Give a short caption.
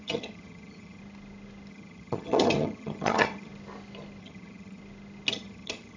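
Handling noise from fingers tying a knot in nylon fishing line: a few short rustles and clicks.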